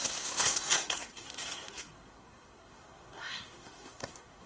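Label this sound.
plastic bag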